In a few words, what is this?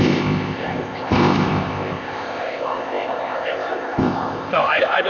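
ball bounce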